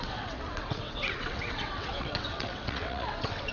National Taiwan University, Taipei City - Next to the volleyball court
Next to the volleyball court
Da’an District, Taipei City, Taiwan, 25 July